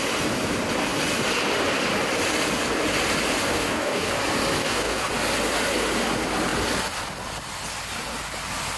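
Wind buffeting the microphone over rushing water, a steady noise that drops a little about six and a half seconds in.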